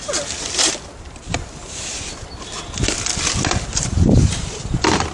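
Cardboard shipping box being handled: flaps and panels scraping, flexing and knocking in short irregular bursts, busiest in the second half, with one heavier, deeper thud.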